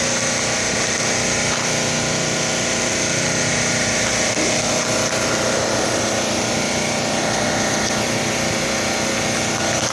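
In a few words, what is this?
generator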